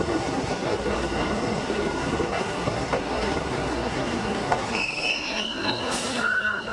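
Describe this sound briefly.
New York City subway train running, a steady noise of wheels on rail with occasional sharp clicks.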